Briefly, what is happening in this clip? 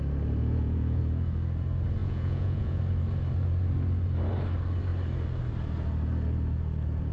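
Motorcycle engine running steadily under way.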